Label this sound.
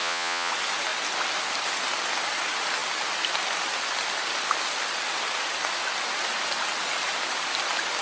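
rain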